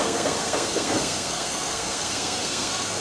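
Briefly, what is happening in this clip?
Keisei 3700-series electric train standing at a platform with a steady hiss of air.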